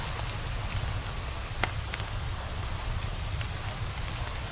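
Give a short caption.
Wood fire crackling in a fireplace: a steady hiss peppered with scattered small snaps and pops, a few louder ones.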